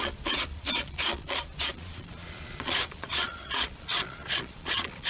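Brass helical gear being wound by hand along a fine-threaded steel tube in a lathe apron, with short scraping strokes at about three a second and a brief pause around two seconds in. The threads rasp as they turn because of a tiny burr on the end of the brass gear's thread.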